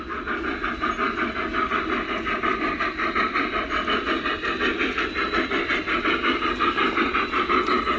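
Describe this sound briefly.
A large-scale (1:20.3) narrow-gauge model steam locomotive chuffing in a quick, even rhythm, with a steady hiss of steam.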